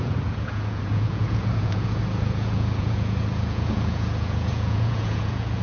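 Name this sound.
machine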